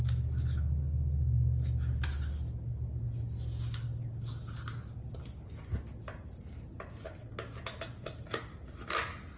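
Scattered clicks and scrapes of hard plastic on metal as a hand tool is worked against a Comma 3 held in a strong CNC-aluminium magnetic mount, trying to pry them apart. Under them runs a low hum that fades away over the first half.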